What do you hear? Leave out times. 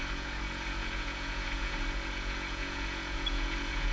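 A small sailboat's auxiliary engine running steadily at constant speed, pushing the boat along under power.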